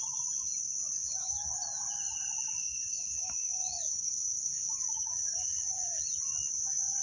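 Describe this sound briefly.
A steady high-pitched insect chorus, with several birds calling over it: short chirps and trilled calls that fall slightly in pitch, repeated a few times.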